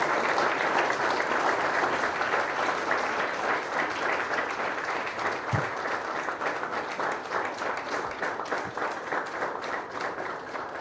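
Audience applauding, dense at first and slowly thinning and fading away toward the end.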